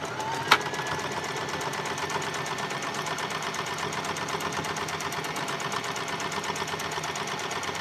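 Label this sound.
sewing machine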